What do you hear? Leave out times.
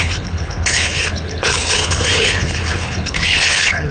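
Steel hand trowel scraping and spreading cement mortar on a brick wall, in a series of short, irregular scraping strokes.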